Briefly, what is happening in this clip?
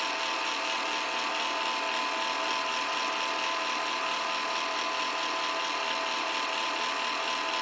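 8mm film projector running: a steady mechanical whir with a constant whine through it, unchanging throughout.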